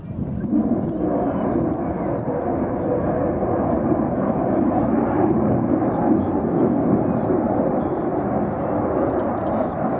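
Jet noise from a MiG-29 fighter's twin turbofan engines in a low display pass. It swells in about half a second in and then holds as a steady roar.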